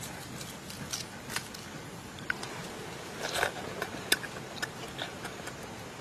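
Scattered small, sharp clicks and crackles: shell being peeled off a boiled egg by hand, then the mouth sounds of biting into the egg and chewing it.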